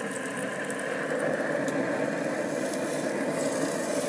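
Steaks sizzling on the hot grill grates of a Traeger Ranger pellet grill with the lid open, over a steady hum. The sizzle grows gradually louder, with a few faint crackles in the first couple of seconds.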